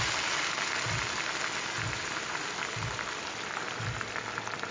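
Warm water poured into a wok of hot oil and frying raw papaya and peas: a sizzle that settles into fast crackling and bubbling as the liquid boils on a high flame, slowly dying down.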